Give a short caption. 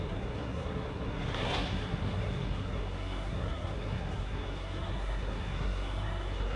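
The diesel engine of a 1984 Peterbilt 362 cabover, just fired up, running at a steady idle.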